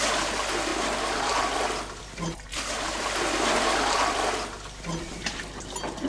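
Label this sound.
pouring water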